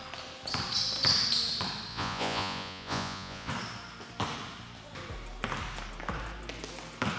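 A basketball being dribbled on a hardwood gym floor, its bounces coming irregularly, with sneakers squeaking sharply on the court about one to one and a half seconds in.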